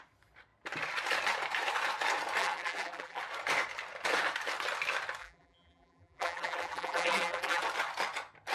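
Loose plastic building bricks clattering and rattling as hands rummage through a plastic storage tub of them, in two long bouts with a short pause about halfway through.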